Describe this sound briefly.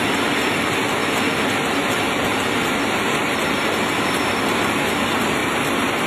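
Adult diaper making machine running on its production line: a loud, steady, even mechanical noise that does not change.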